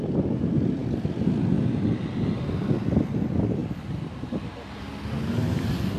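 Cars driving past one after another close by, engines running and tyres on the road, with one car passing loudest near the end.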